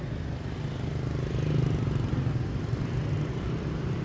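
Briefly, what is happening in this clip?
Road traffic of motorbikes and cars.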